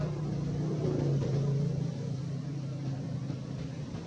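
A motor vehicle's engine running with a steady low hum, loudest in the first two seconds and then easing off a little.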